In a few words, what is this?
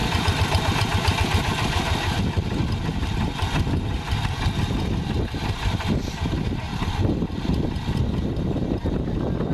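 tractor engine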